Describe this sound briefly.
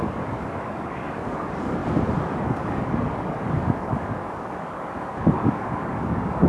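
Boeing 747SP's four Pratt & Whitney JT9D turbofans running at takeoff thrust, heard from afar as a steady rushing noise as the jet starts its takeoff roll, with irregular low buffeting thumps of wind on the microphone.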